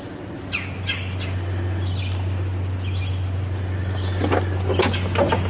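Birds chirping now and then over a steady low hum, with a few sharp clicks past the middle.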